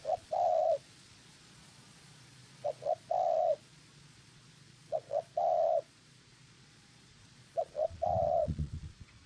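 Spotted dove cooing in four phrases about two and a half seconds apart, each two quick short notes followed by one longer coo. A low rumble comes in under the last phrase near the end.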